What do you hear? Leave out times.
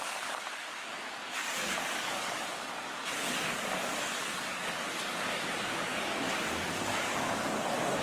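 Water from a broken water main gushing and bubbling up through the road surface, a steady rushing noise, with cars passing on the wet road.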